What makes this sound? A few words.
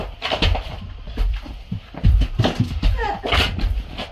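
shovel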